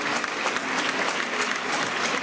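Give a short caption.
Audience applauding, a dense, steady clapping that does not let up.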